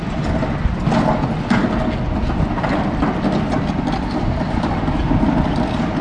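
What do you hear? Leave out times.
Street ambience: irregular footsteps and knocks on pavement over a steady background of traffic.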